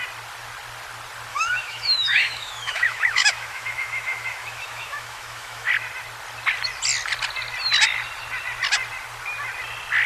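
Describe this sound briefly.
Wild songbirds calling.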